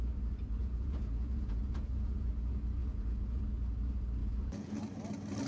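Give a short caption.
No-prep drag race cars' engines revving hard and running at full throttle, the pitch climbing and falling as they rev.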